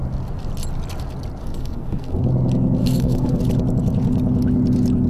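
A motor's steady hum that steps up to a higher, fuller pitch about two seconds in, with light metallic clinks and rattles of a trap and its chain being handled.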